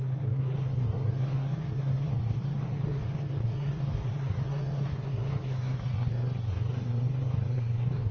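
Polaris RZR side-by-side's engine running steadily, heard from on board: a loud, constant low drone that holds the same pitch throughout.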